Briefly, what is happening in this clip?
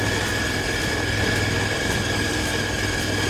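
Motorcycle riding at a steady cruise, its engine running with a steady whine over a low rumble.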